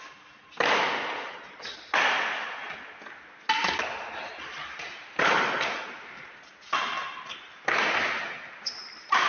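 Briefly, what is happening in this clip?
Badminton rackets striking a shuttlecock back and forth in a rally.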